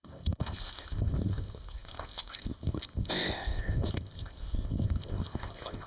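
Wind buffeting the microphone, with river water lapping and splashing close by; it cuts in suddenly about a third of half a second in and runs on in uneven gusts.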